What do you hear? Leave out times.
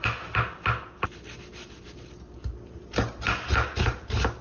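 Chef's knife slicing button mushrooms on a bamboo cutting board.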